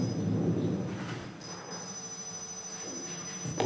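Handling noise from a handheld microphone on a PA as it is passed between speakers, with a faint steady high-pitched ringing tone through the PA from about halfway in and a sharp click near the end as it is picked up.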